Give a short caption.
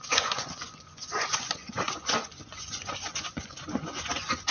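Two cats fighting.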